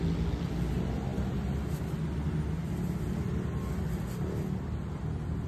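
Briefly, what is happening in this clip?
Road traffic noise: a motor vehicle engine running close by.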